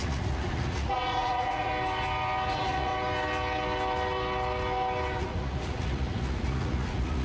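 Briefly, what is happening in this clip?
Freight train's tank cars and gondolas rolling past with a steady rumble and wheel clatter. A diesel locomotive horn sounds two long blasts over it.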